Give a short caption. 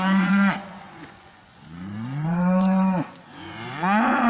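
A herd of cattle mooing, several long moos one after another from different cows, some rising in pitch.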